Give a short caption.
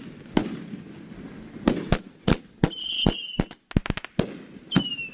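Fireworks display.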